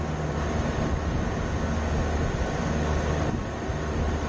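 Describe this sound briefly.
Steady, loud low drone of running machinery, with a few faint steady tones above it.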